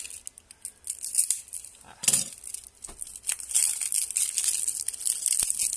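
Clear plastic shrink-wrap being torn open and crinkled on a card deck box, with a louder rustle about two seconds in and dense crackling from about three and a half seconds in.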